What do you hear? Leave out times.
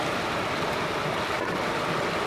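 Shallow creek flowing steadily over rocks.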